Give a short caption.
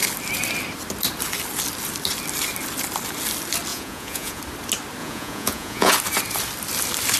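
Thick slime being kneaded and stretched by hand, giving soft, irregular crackles and pops with a few sharper clicks.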